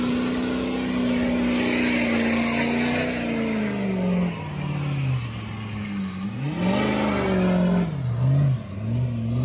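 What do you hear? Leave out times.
Duramax turbodiesel V8 pickup held at high revs while spinning its rear tyres in a smoky burnout and donuts.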